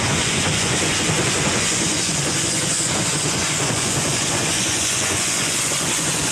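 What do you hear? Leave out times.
Steam tank locomotive working a passenger train past at speed, with a low, busy rumble.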